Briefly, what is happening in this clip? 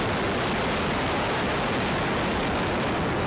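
Loud, steady wind rushing over the microphone of a motorcycle ridden at high speed, masking the engine.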